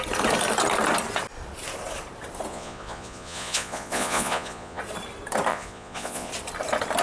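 Lumps of charcoal clinking and knocking together as they are piled by hand into a metal barbecue box, a string of irregular clicks.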